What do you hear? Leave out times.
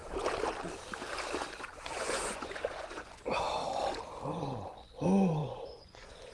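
Water splashing and sloshing as a person wades through a river.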